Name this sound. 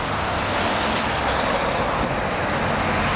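road traffic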